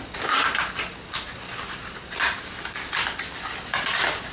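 Plastic blister packaging being pried and pulled away from its cardboard backing, giving irregular crackles and sharp snaps about once a second.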